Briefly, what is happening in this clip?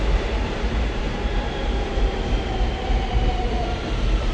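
New York City subway N train pulling into the station.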